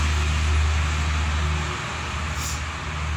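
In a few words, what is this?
engine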